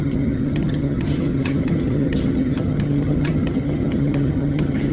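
A steady low hum with a rumble beneath it, and small clicks scattered irregularly through it.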